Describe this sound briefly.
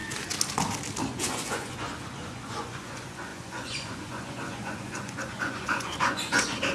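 Labrador-type dogs panting close up in quick, rhythmic breaths.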